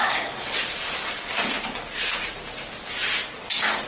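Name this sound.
wok and spatula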